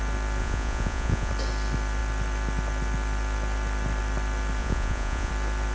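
Steady electrical mains hum from a microphone and PA sound system, with a few faint, irregular clicks.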